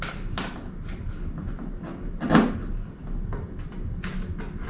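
A handful of short hard-plastic clicks and knocks from handling the SwellPro Splash Drone 3+'s body while its landing gear is fitted, with one heavier knock about two and a half seconds in.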